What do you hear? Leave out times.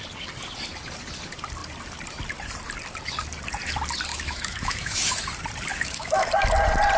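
Shallow stream trickling over stones and leaves.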